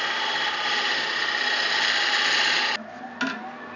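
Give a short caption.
Tools scraping, rasping and rubbing on wood, a rough hissing noise that cuts abruptly from one take to the next several times.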